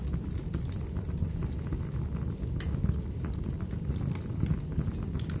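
A steady low rumble with sharp crackles and pops scattered irregularly through it, making up a looping ambience track.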